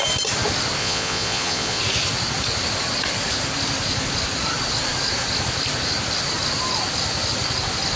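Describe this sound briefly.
Insects shrilling steadily in the forest, one even high-pitched drone.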